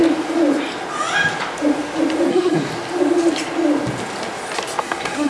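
Low cooing calls, bird-like: a run of steady low notes, each under a second, with short pauses and a longer break about two-thirds of the way through.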